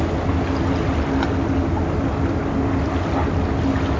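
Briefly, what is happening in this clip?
Boat engine running steadily in the harbour, a low rumble with a constant hum over it.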